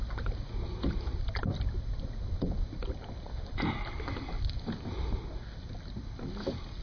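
Water slapping against a kayak hull, with light irregular knocks or splashes about once a second over a low steady rumble.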